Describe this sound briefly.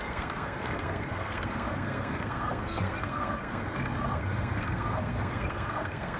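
Flatbed inkjet food printer running, its print-head carriage sweeping back and forth as it prints edible ink onto candies. A steady mechanical whir carries a quick, even run of ticks.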